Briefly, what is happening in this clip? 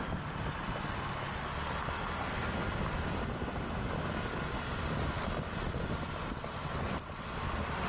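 Wind rushing over the microphone of a moving rider, over a steady low rumble of road and traffic noise.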